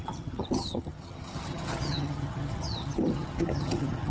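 Chickens clucking faintly in the background, with a few short, falling chirps spread through and a cluster of low clucks a little after three seconds in.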